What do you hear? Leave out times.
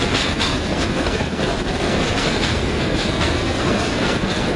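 A Fret SNCF BB 75000 diesel locomotive passes close by.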